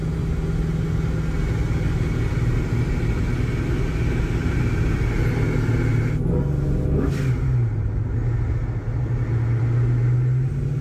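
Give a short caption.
Torqstorm-supercharged 5.7 Hemi V8 of a RAM 1500 R/T heard from inside the cab, running steadily while driving at light throttle.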